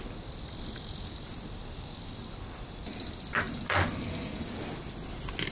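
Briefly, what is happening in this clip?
A small metal saw frame with a wooden handle set down on a fibreboard work surface.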